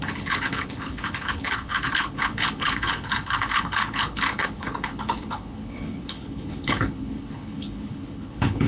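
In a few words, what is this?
screwdriver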